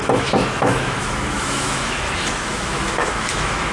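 A fist knocking on an old wooden door: four quick knocks about a quarter second apart in the first second, followed by a fainter single click about three seconds in.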